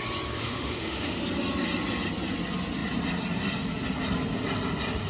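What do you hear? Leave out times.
Steady drone of a high-wing twin-turboprop airliner flying low overhead as it comes in to land.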